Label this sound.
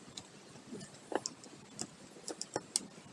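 diamond painting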